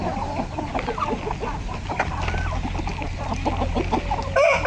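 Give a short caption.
A flock of country chickens (nattu kozhi) clucking and calling softly while foraging.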